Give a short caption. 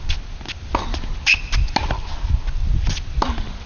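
Tennis rally on a hard court.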